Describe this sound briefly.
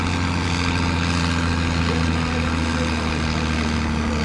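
Case IH 1455 tractor's diesel engine running flat out under heavy load while it pulls a weight-transfer sledge.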